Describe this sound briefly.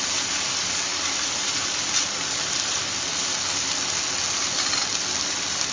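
Oysters sizzling in hot oil in a wok as a spatula stirs and scrapes them, with a couple of sharp utensil taps.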